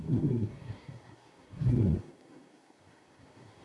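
A thick terry towel being folded and pressed down onto a plastic folding table: two short, muffled bursts of cloth handling, the second about two seconds in.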